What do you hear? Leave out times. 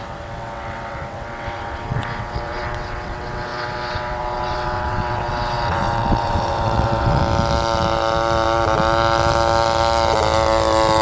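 VVRC 20cc gasoline twin engine of a Robin Hood 80 radio-controlled model plane in flight, making a low pass.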